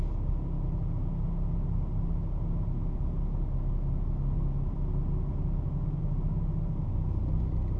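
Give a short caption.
Toyota 2GR-FE 3.5-litre V6, swapped into a mid-engine MR2, idling at a standstill, heard from inside the cabin as a steady low sound.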